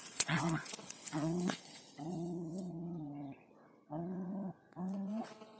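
Jagdterrier giving a run of low, drawn-out growling whines in about five bouts, the longest over a second. A few sharp clicks come at the very start.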